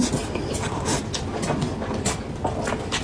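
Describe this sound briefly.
Close-up eating sounds: chopsticks clicking against the bowl and plates, with wet mouth smacks scattered throughout.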